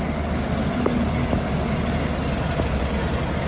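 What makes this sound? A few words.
diesel locomotive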